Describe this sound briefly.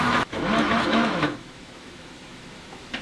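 Large commercial dough mixer's motor running with a steady hum.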